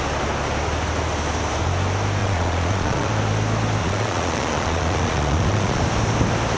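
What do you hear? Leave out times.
Steady rush of floodwater flowing across a low-water bridge and spilling over its edge. Underneath, the low hum of a Honda Gold Wing GL1800's flat-six engine at a slow ride, its pitch shifting up and down a few times.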